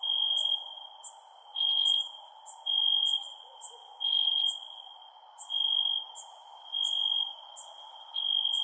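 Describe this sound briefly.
Crickets chirping.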